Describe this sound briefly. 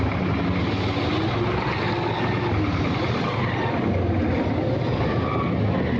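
Motorcycle engine running while riding through city traffic, its note wandering slowly up and down with the throttle, over a loud steady rush of road noise.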